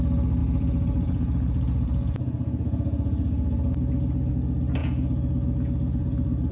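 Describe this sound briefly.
A motorcycle engine running at a steady, even beat.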